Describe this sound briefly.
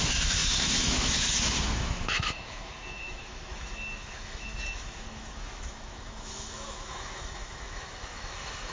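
Wide brush scrubbing cement-based waterproofing coating onto a rough masonry tank wall in quick, repeated strokes.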